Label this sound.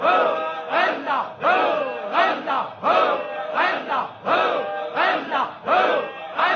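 chanting crowd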